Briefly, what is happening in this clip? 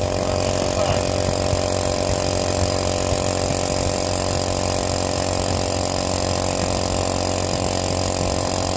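Oil-lubricated piston air compressor running steadily with its newly replaced valve reed, pumping up the tank.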